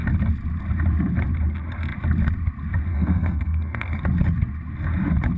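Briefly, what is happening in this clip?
Sound on board a double scull under way: a steady, loud rush of water along the hull and wind buffeting the boat-mounted camera's microphone as a low rumble, with occasional knocks.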